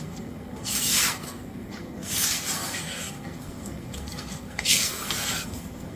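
Silicone spatula scraping and stirring flour into a shaggy bread dough in a glass bowl: three faint scraping swishes, about half a second in, about halfway through and about four and a half seconds in, over a low steady hum.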